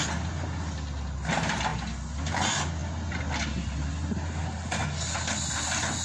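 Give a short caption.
Caterpillar tracked excavator's diesel engine running steadily as the machine works.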